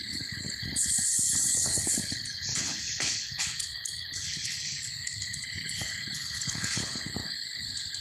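A steady chorus of night insects trilling at two high pitches, with a brief hiss and a few sharp pops from a wood campfire burning down to coals.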